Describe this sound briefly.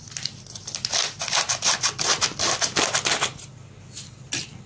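Crinkling and rustling of a small packet as it is opened and emptied into a glass.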